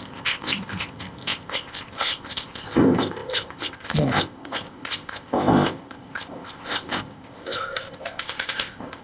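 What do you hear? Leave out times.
Metal spoon scraping and tapping against a stainless steel mesh strainer and bowl, pressing kiwi pulp through the sieve: irregular light clicks and scrapes with a few louder knocks.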